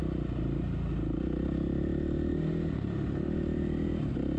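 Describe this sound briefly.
KTM EXC four-stroke single-cylinder dirt bike engine running at trail speed.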